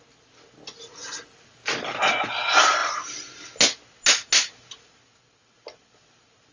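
A soft rustling, breathy noise, then three sharp claps in quick succession a little under four seconds in: hands striking together while signing in sign language.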